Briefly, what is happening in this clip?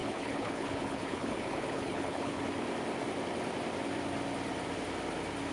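Sawmill log band saw and its carriage machinery running steadily with a constant hum.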